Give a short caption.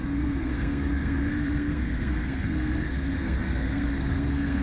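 Racing quad (ATV) engine running hard under load, its note rising and falling with the throttle, over heavy wind buffeting and rumble on an onboard microphone.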